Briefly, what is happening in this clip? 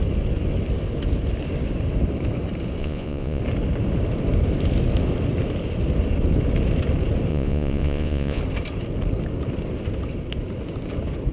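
Mountain bike rolling on a dirt singletrack: scattered clicks and rattles from the bike as it gets moving.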